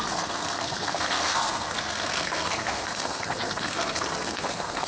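A pot of tomato stew with rice in it boiling hard, bubbling and crackling steadily while a spatula stirs through it.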